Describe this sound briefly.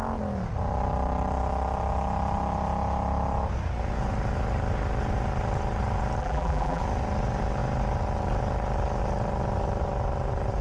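Triumph Scrambler's parallel-twin engine pulling under way.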